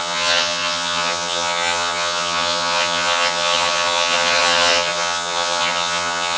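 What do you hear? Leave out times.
Immersion (stick) blender running steadily in a glass measuring cup, blending a liquid lime-juice, oil and honey dressing.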